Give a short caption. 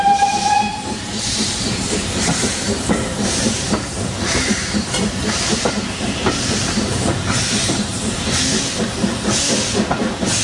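Steam locomotive working a train, heard from a carriage window: its exhaust chuffs in a steady rhythm.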